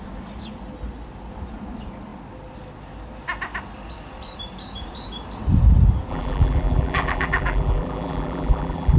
Soundscapes > Nature
Seagull and birds chirping in the garden
This was recorded in Anglesey North Wales on the coast in the garden on a Spring afternoon with birds and seagulls in the background.
birds, botanical, field-recording, seagulls